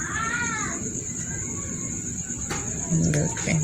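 A single short high call that rises then falls in pitch, like a meow, lasting under a second, over a faint steady high-pitched whine; faint voices near the end.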